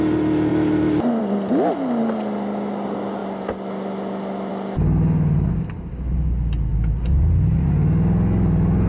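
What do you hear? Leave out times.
Range Rover Sport engine revving off-road, its pitch rising and falling in several runs as the SUV works through mud and up a rocky slope.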